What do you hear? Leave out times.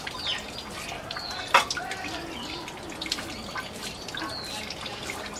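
Onion being cut by hand over an empty stainless steel bowl, with pieces dropping in as scattered sharp clinks against the metal.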